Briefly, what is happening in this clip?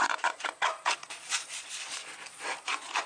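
Fabric wallet rustling and scraping as a PSP handheld console is pushed into its pocket: irregular handling noises.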